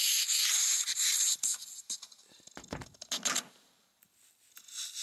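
Scraping, rustling noise for about two seconds, then a few low thumps about three seconds in and a fainter rustle near the end.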